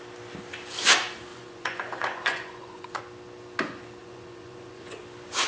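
A new alternator pulley handled and pushed onto the alternator shaft by hand: a few scattered light clicks and knocks of metal parts and two brief scrapes, over a faint steady hum.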